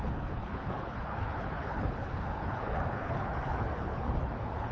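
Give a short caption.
Steady rush of wind and road noise from a vehicle driving on a busy urban expressway, picked up by a camera on its roof, with the sound of surrounding traffic.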